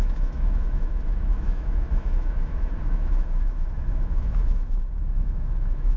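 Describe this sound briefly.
Steady low rumble of a vehicle driving slowly, engine and tyre noise heard from inside the cabin, with a few faint ticks.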